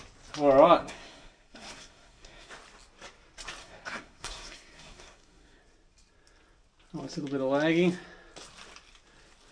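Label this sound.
footsteps in water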